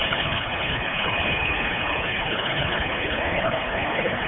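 Small foam RC plane in flight, driven by two small quadcopter motors and heard through its onboard camera: a steady rush of air with a thin motor whine.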